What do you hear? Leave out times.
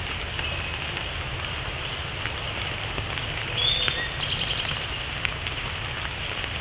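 Steady rain falling in woodland.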